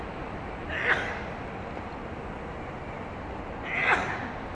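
Steady city street background noise, broken by two short, sharp cries about three seconds apart.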